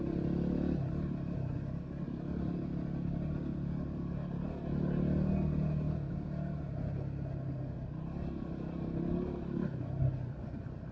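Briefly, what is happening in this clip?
Yamaha WR250R's single-cylinder four-stroke engine running while riding.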